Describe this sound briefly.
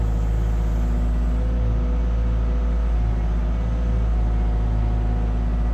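Cat 306 mini excavator's diesel engine running steadily under load as the bucket digs a trench.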